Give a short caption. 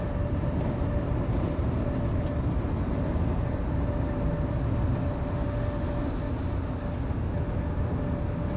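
Inside a Honda Element's cabin at highway speed: steady road and wind noise with a steady whining tone running through it, the random mystery noise that comes only at 50 mph and above and is not the air-conditioning system.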